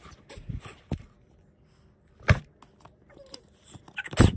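A small plastic toy figurine handled on a colouring book on a wooden table: a few scattered short knocks and rubs, the loudest one near the end.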